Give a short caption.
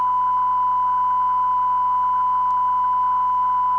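A steady, single-pitched test tone recorded on a VHS tape after the programme, held unchanged for almost half a minute with faint tape hiss under it.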